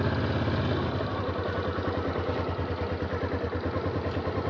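Yamaha 250 cc single-cylinder motorcycle engine running at low revs with an even beat, easing off slightly about a second in.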